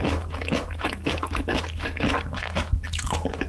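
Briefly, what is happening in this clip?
Close-miked chewing of raw tuna sashimi.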